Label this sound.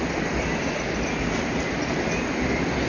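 ambience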